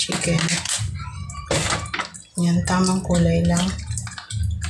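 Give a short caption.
Hands squishing and rubbing a raw whole chicken wet with soy sauce marinade in a plastic tub, in short wet squelches.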